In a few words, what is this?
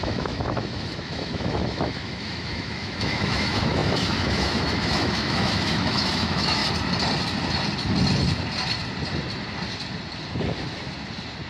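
freight train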